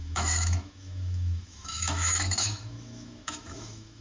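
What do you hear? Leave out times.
Perforated metal skimmer clinking and scraping against the sides of a stainless steel pot while foam is skimmed off mandarin jelly, a handful of separate clinks.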